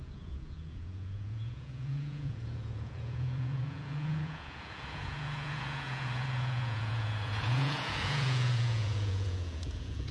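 Volkswagen Passat GT's 3.6 VR6 engine, breathing through Vibrant quiet resonators, launching hard: the revs climb and drop back through two upshifts. The note then eases and falls as the car closes in, drops sharply as it passes close by about seven and a half seconds in, the loudest moment, and fades as it drives away.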